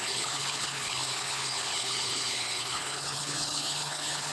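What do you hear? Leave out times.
Corded angle grinder running a screw-on rust-removal attachment, grinding surface rust off the steel of a Dana 60 front axle and tie rod. The motor's pitch sags and recovers over and over as the attachment is pressed onto the metal and eased off.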